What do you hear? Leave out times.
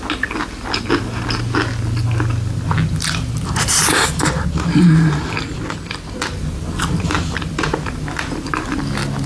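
Close-up biting and chewing of a waffle topped with whipped cream and raspberries: crisp crunching and mouth sounds.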